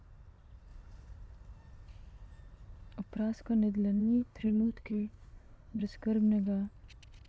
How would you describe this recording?
opraskane dlani, trenutki brezskrbnega, sladkega veselja, v tišini znotraj, v hrupu korakov mestnega vrveža, kje si danes, tišina? najboljša moja, gosto se sipaš nad praprotjo visokega poletja